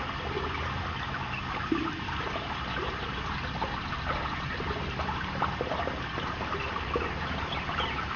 紙教堂體驗廚房, 桃米里Puli Township - Irrigation channels
Irrigation channels, Birds sound, Flow sound
Zoom H2n MS+XY
Nantou County, Puli Township, 水上巷, 7 June 2016, 15:41